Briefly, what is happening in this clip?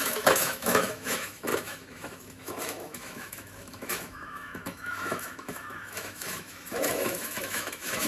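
A puppy's paws and claws scrabbling inside a plastic tub, knocking and scraping it on a tiled floor in a rapid, irregular run of clicks and scrapes.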